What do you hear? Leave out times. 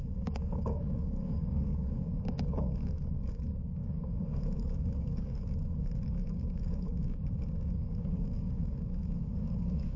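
Steady loud rumble and rattle of a cyclocross bicycle ridden over rough off-road ground.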